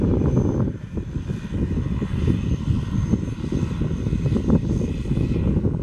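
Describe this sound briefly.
Twin turboprop engines of an Embraer EMB-121 Xingu running at taxi power as the aircraft turns on the runway.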